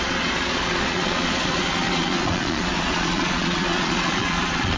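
Robot vacuum running with a steady whirring hum, with one brief knock about halfway through.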